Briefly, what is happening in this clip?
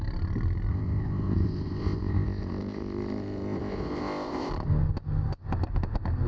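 Mini John Cooper Works (F56) 2.0-litre turbocharged four-cylinder through a Pro Tuning valved exhaust, heard close to the twin tailpipes. It accelerates repeatedly through the gears.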